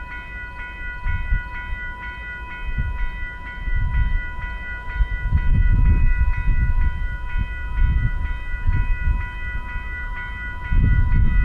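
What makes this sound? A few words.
locomotive horn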